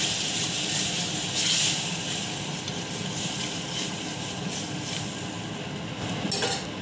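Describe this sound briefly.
Moong dal sizzling in a steel kadai as it meets the hot fried masala, while a metal spatula stirs and scrapes through it; the sizzle slowly dies down.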